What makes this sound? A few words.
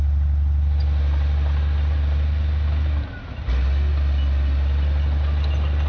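diesel engine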